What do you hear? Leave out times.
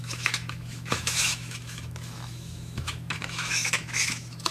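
Bone folder rubbing along folds in cardstock to crease them firmly, in short scraping strokes with scattered sharp clicks and taps of the folder and card against the cutting mat.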